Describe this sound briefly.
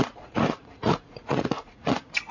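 Hard clear ice chunks being bitten and chewed.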